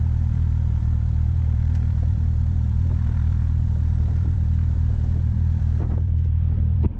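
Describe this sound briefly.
Piston engine and propeller of a high-wing single-engine light airplane, heard inside the cabin, running with a steady drone.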